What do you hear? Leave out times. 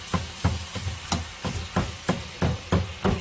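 Kitchen tongs jabbing and knocking at a frozen block of marinated webfoot octopus in a nonstick frying pan to break it apart.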